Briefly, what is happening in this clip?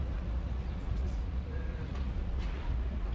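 Busy street ambience: a steady low rumble of traffic with indistinct voices of passers-by.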